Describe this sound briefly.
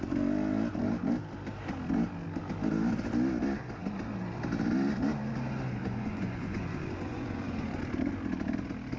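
2019 KTM 250 XC two-stroke dirt bike engine under a riding load.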